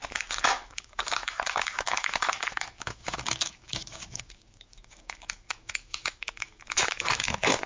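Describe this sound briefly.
Crinkling and tearing of the foil and paper seals being peeled off the plastic halves of a Kinder Joy egg.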